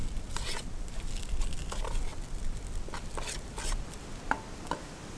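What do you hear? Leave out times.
Gusty wind rumbling on the microphone, with scattered, irregular light clicks and knocks.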